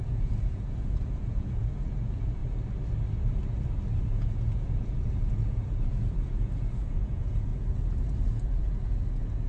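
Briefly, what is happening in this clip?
A car driving along a road, heard from inside the cabin: a steady low rumble of tyre and engine noise.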